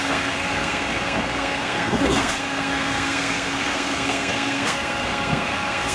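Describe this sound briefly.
Leather clicker press running with a steady hum.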